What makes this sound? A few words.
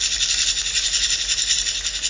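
percussion caps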